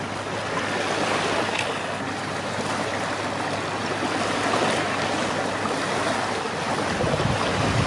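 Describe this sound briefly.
Small waves breaking and washing up a sandy shore, the surf rising and falling in irregular surges.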